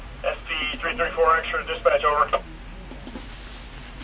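A man's voice coming over a two-way radio's speaker, thin-sounding, for about two seconds starting about half a second in: a train crew calling the dispatcher.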